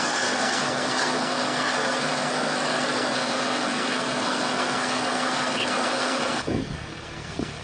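Truck engine running steadily, a constant hum over a wash of mechanical noise. About a second before the end the sound changes abruptly to a quieter low rumble with a few faint knocks.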